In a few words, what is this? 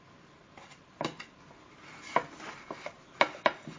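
handling noise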